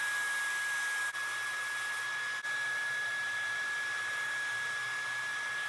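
Bench belt sander running steadily, a wooden lure blank held against its moving belt: an even hiss of motor and belt with a constant high whine.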